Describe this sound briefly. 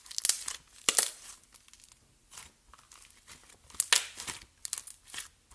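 Soft white slime being squeezed, stretched and folded by hand, giving irregular sticky crackles and clicks with a few louder snaps spread through.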